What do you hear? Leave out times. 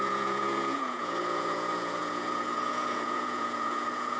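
Zontes G1X 125 motorcycle's single-cylinder engine pulling in gear.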